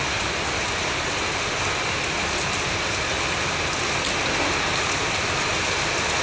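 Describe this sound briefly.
Steady rain falling on a tiled terrace: an even hiss, with now and then a sharper drop tick.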